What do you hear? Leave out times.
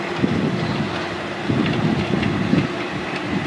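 SM42 diesel shunting locomotive running slowly with a train of empty flat wagons.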